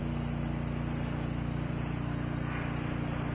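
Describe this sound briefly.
Soda blaster spraying sodium bicarbonate through its nozzle onto a rock and mortar fireplace: a loud, steady hiss of air and abrasive without a break.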